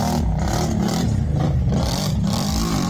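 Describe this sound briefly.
Big-tire ATV engine revving hard, climbing and falling in pitch again and again as the throttle is worked over dirt mounds.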